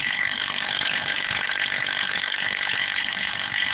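Electric refrigeration vacuum pump running steadily, evacuating a refrigerator's refrigerant lines toward about minus 30 PSI before the freon charge.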